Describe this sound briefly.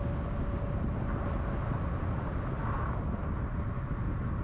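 Heavy truck's diesel engine running steadily with a loud, even low rumble and a constant drone, with no revving or engine-brake chatter.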